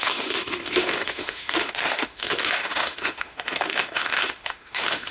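Paper protective strip crinkling and rustling as it is pulled out from under a banjo's strings, in a quick run of irregular crackles.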